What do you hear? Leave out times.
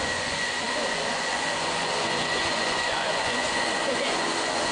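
A steady, fan-like whirring noise with a faint constant tone, and faint voices in the background.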